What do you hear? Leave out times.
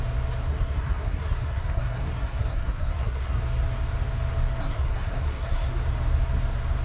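Sunrise Izumo sleeper train, a 285 series electric train, pulling out of the station, heard from inside its compartment.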